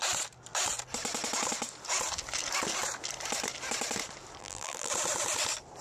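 AK-style airsoft rifle firing in several rapid full-auto bursts of sharp clicks, the longest about four and a half seconds in and lasting about a second.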